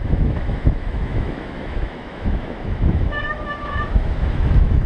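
Wind buffeting the action camera's microphone as the mountain bike rides along a snowy trail, a low, gusty rumbling noise. About three seconds in, a brief high-pitched tone sounds in short pieces.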